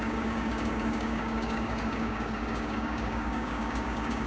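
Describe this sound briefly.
Pinacho SP/250 lathe running with its cross slide under power feed.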